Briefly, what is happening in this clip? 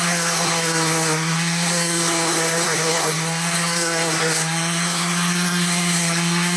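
Electric sander with 60-grit sandpaper running against a concrete fountain: a steady motor hum whose pitch dips slightly now and then as it is pressed against the surface, over a gritty scraping hiss of the abrasive on concrete.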